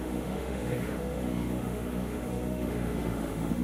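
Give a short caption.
Ryobi 21-inch brushless 40V battery snowblower running steadily as it clears snow, its electric motor and auger giving a continuous whine.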